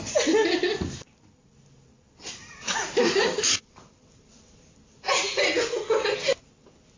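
Laughter in three separate bursts, with short quiet gaps between them.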